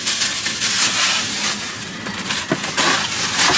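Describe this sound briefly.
A single sharp click.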